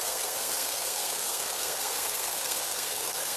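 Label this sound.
rain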